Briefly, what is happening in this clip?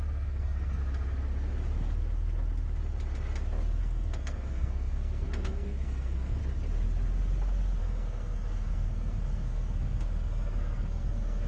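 Off-road vehicle engine running at crawling speed, with a steady low rumble.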